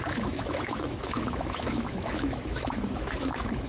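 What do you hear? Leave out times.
Water running down a stepped fountain (a 'water stairs' cascade) and rippling across its shallow pool: a steady pouring rush dotted with many small splashes and drips.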